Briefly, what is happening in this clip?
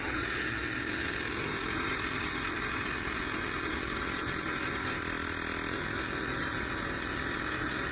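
Ryobi cordless tyre inflator running steadily as it pumps air into a dirt bike tyre to seat the bead, its battery low.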